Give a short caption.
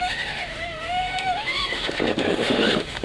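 RC rock crawler's small electric motor and gears whining, the pitch rising and falling with the throttle, with scattered knocks and clatter as the truck climbs over wooden boards and rocks.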